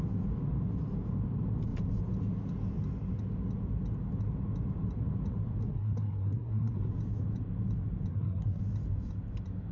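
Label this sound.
car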